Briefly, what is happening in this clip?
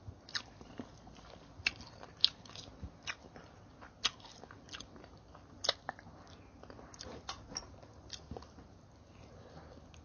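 Close-miked eating of chicken curry and rice by hand: irregular wet chewing, biting and sharp mouth clicks and crunches.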